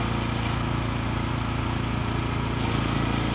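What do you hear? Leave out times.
Petrol engine of a 14 hp wood chipper running steadily at working speed.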